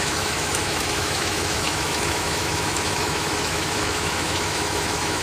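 Chicken and potato curry sizzling steadily in a kadai as curd is added to the masala.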